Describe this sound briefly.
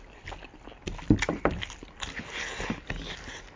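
Close-miked eating sounds of two people eating rice and curry with their hands: chewing, lip smacks and fingers squishing food on the plates, in many short irregular clicks.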